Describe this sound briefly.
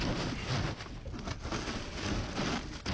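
Crushed ice crunching and rattling as hands pack it down over a fish in a boat's fibreglass fish box, a dense, continuous crackle with a heavy low rumble underneath.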